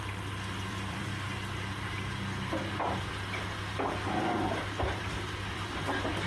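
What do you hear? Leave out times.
Hotpoint NSWR843C front-loading washing machine on its final rinse: the drum turns wet laundry through the rinse water, with steady sloshing and irregular splashes and soft thuds of falling clothes over a constant low hum.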